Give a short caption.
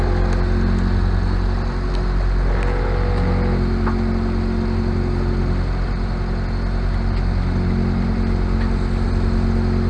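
A sailing yacht's inboard engine running steadily with a low, even drone: the boat is motoring through a windless calm with its sails slack.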